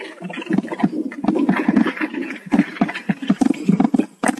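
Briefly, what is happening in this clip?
Mountain bike clattering over a rough dirt trail: a fast, irregular run of sharp knocks and rattles, mixed with gusty rumbling bursts of wind and tyre noise on the camera microphone.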